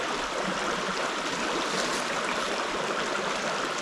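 Steady rush of a small mountain creek flowing.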